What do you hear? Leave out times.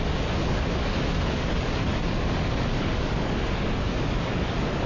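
Ocean surf breaking against rocks, heard as a steady wash of noise with no distinct breaks.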